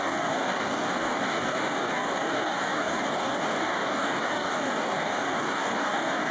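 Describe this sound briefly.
Steady, loud rush of South Fork Eagle River Falls, a large cascade of whitewater over rock.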